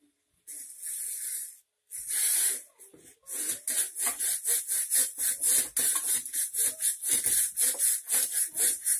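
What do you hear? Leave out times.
Long wooden rolling pin rolling out stiff noodle dough on a flour-dusted wooden table.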